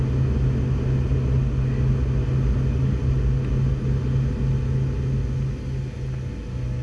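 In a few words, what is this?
aircraft cabin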